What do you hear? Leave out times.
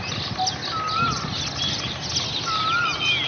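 Several birds calling at once.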